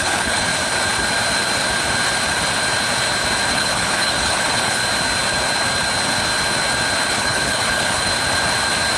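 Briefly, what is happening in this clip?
Hoover WindTunnel 3 High Performance upright vacuum cleaner running steadily: a loud, even rush of air with a steady high motor whine.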